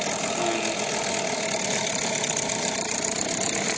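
Small two-stroke outboard motor, its cover off, running steadily on the boat's transom. It is not firing properly on one cylinder, which the owner blames for the oil and fuel he sees in the water.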